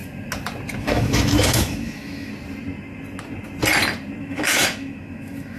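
Dishes and glasses rattling and clattering in the loaded racks of a Hotpoint dishwasher: a longer rattle about a second in, then two short, sharp clatters near four and five seconds.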